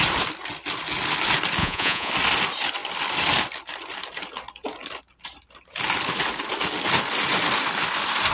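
Thin plastic poly mailer bag crinkling and rustling as it is pulled open by hand, in two long spells with a short break about five and a half seconds in.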